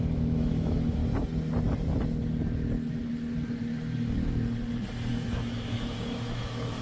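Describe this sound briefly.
Yamaha 250 outboard motor running at cruising speed with the boat planing at about 40 mph: a steady engine drone under a rush of wind and water.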